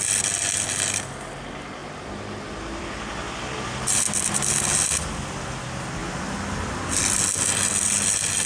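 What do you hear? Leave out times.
Electric arc welder crackling and hissing as it welds the torn-off axle bracket back onto the cart's steel frame. There are three welding runs.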